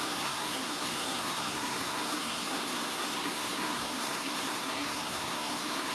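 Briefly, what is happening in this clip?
Carriage band sawmill running steadily, its band blade sawing lengthwise through a log.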